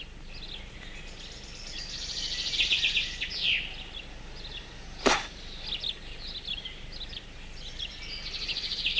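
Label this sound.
bird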